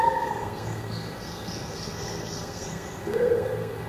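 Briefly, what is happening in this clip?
Birds calling.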